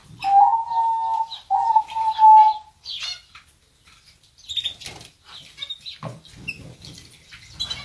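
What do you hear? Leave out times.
Canaries bathing in a shallow water dish: short splashes and fluttering wings, with brief high chirps scattered throughout.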